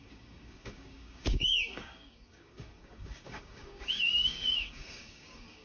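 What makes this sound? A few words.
rubber band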